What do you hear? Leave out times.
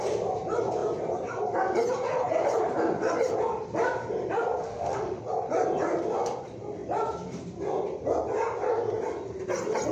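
Many shelter dogs barking and yipping at once, a continuous overlapping din with no let-up.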